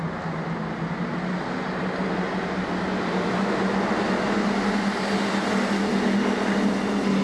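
Car engine running at a steady pitch, slowly growing louder as the vehicles drive by; it cuts off abruptly near the end.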